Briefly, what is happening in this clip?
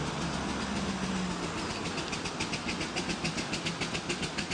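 Steam traction engine working on the road, its exhaust beating in a rapid, even rhythm as it comes closer.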